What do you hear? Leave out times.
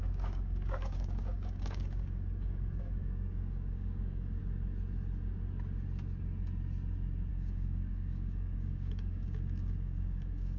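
Semi truck's diesel engine idling steadily, a deep even rumble heard from inside the cab. A few light clicks and taps stand out above it.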